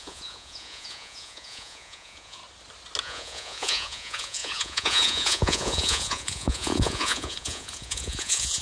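A car door latch clicks open, then a dog clambers out of the front seat and drops onto gravel, with scattered knocks, scuffs and footfalls.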